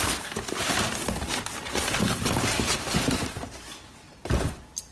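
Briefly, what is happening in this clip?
Packing tape being torn off a cardboard shipping box and the cardboard flaps pulled open, with scraping, crinkling and handling noises.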